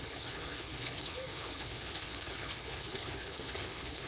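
Vegetables frying in a pan on the stove: a steady sizzle with small scattered crackles.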